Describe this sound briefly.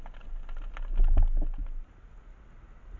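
Underwater sound with a steady crackle of faint clicks.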